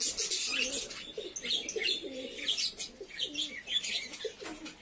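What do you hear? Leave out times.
Caged budgerigars and finches chattering and chirping.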